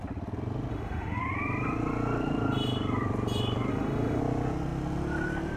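Motorcycle engine running on the move, its pitch rising as it accelerates from about half a second in. Two short high tones sound about two and a half seconds in.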